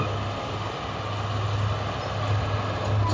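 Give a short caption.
Heavy diesel earthmoving machinery running, a steady low engine drone that swells and eases several times, with scattered small knocks and clicks.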